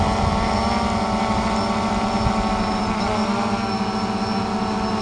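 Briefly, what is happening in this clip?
DJI Phantom 3 Standard quadcopter's motors and propellers whining steadily as it hovers, the pitch wavering slightly as the motors adjust.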